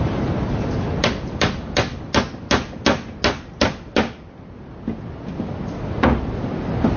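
Hammer nailing a wooden plank onto a cabin wall: nine quick blows, about three a second, then a single blow a couple of seconds later.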